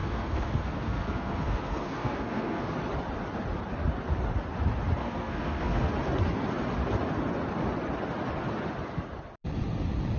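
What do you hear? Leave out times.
Muddy floodwater rushing fast down a narrow street, a steady churning rush of water.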